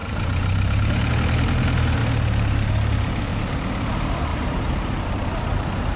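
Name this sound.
vehicle engine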